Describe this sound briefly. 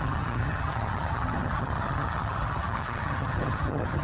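Jet airliner noise from a JetBlue Airbus A321 landing, a steady rumble that slowly fades as it moves away down the runway, mixed with road traffic passing.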